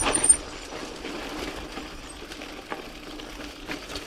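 Mountain bike coasting downhill on a rough dirt-and-gravel track: tyres crunching over stones and the bike rattling, with a few sharper knocks over bumps, about three across the stretch. A low rumble of wind on the microphone runs underneath.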